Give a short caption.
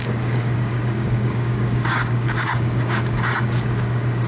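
Felt-tip marker writing on a paper legal pad, a series of short separate strokes with brief pauses between them, over a steady low hum.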